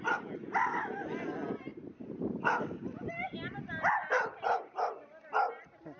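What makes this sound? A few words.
dog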